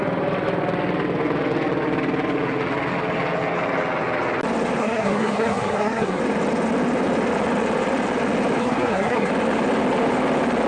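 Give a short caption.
A Coast Guard MH-60 Jayhawk helicopter flying close by, its rotors and engines loud and steady.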